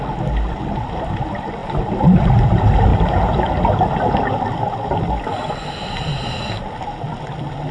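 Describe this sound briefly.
Underwater sound of a scuba dive.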